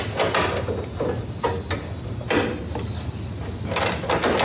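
Scattered light clicks and taps of a socket wrench and hands working on a snow thrower's plastic engine shroud as its bolts come out. The sharpest click comes about halfway through, and a quicker run of clicks near the end.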